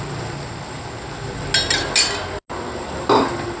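A metal ladle clinking against a stainless steel soup pot as sliced red chilies are tipped in: a few sharp clinks about two seconds in, the loudest near the middle, then another knock a second later after a brief gap of silence.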